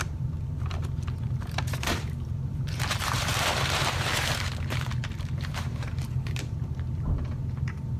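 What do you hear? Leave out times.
Paper packaging crinkling and rustling as it is handled, in two stretches.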